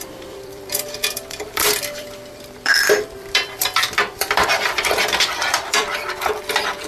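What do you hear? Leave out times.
Computer power-supply cables and their plastic connectors clattering and knocking against a metal PC case as they are handled, in irregular clicks and rattles.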